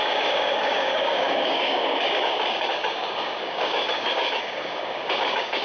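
Passenger express train passing close by: the class 754 diesel locomotive's running fades into the rushing of the coaches. Over the last few seconds the wheel sets clatter over rail joints in quick clusters as the last coaches go by.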